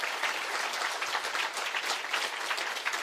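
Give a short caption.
Audience of a couple of hundred students applauding, many hands clapping at once in a dense, even patter.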